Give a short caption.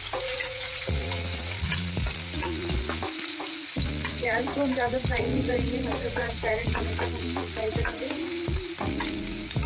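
Garlic, sliced onion and green chillies sizzling in hot mustard oil in a kadhai, with a metal spatula scraping and clicking against the pan as it stirs.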